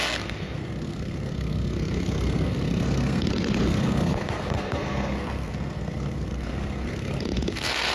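Fireworks display: a crackling burst at the start, more crackling about three and a half seconds in followed by four sharp bangs in quick succession, and another crackle and hiss near the end.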